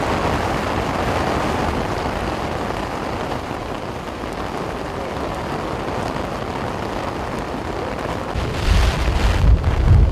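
Steady rushing hiss of water pouring down a dam's open spillway gates. From about eight and a half seconds in, gusty low buffeting of wind on the microphone joins it and gets louder.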